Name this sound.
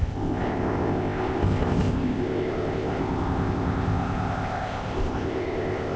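race car engine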